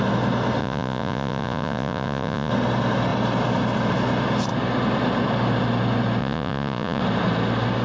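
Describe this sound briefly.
Caterpillar 3406 inline-six diesel of a 1997 Ford tandem-axle dump truck running steadily while the truck is parked and the dump box is hydraulically raised.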